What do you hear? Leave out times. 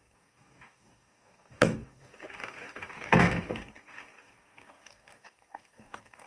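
Scissors and a plastic DVD case being handled on a wooden table: scattered sharp knocks and thunks as they are set down and bumped. Long stretches of crinkling come from the plastic wrap as it is cut and peeled off.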